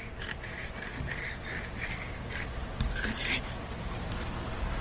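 Fillet knife sawing between the skin and flesh of a black belly rosefish fillet in short repeated strokes as the fillet is skinned, the strokes stopping after about three and a half seconds. A steady low rumble runs underneath.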